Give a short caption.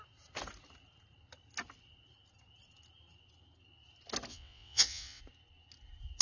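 Dry dead branches knocking and cracking as they are dragged and handled beside a campfire: scattered sharp cracks.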